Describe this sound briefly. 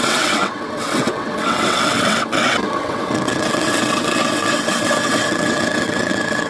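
A hand-held turning tool scraping and cutting into a spinning block of wood on a wood lathe, with the lathe running.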